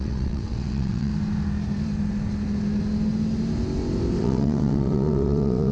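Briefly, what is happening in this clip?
Aprilia Tuono V4's V4 engine heard onboard at track speed, over steady wind rush.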